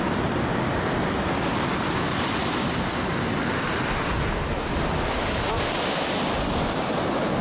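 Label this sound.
ocean waves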